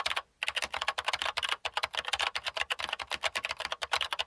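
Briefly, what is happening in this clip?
Rapid keyboard typing.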